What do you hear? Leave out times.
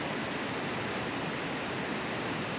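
Godavari river in flood: swollen floodwater rushing as a loud, steady wash of water.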